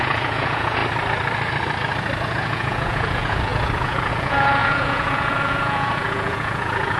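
Diesel-hauled passenger train rolling away: a steady rumble of the coaches' wheels on the rails with the English Electric Class 20 locomotive's engine running. About halfway through the sound swells a little and thin, high, steady tones join in.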